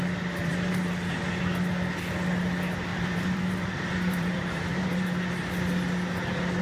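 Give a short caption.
A steady mechanical hum held at one constant low pitch over a noisy rumble, unchanging throughout.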